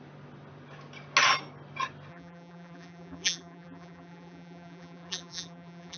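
A spoon clinking and tapping against a bowl while scooping and dropping peanut butter: about seven short clinks, the loudest about a second in.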